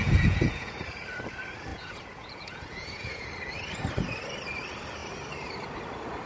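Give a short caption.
Electric drive motor and gears of an Axial SCX10 RC crawler whining, the pitch rising and falling with the throttle as it drives through mud.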